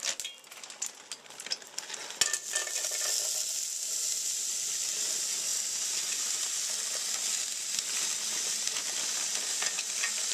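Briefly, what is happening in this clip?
A few rustles and clicks as a plastic packet of raw mince is handled.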